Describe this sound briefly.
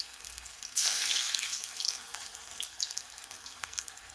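Kofta balls deep-frying in hot oil in a kadai.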